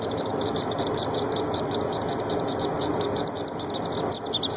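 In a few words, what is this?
duckling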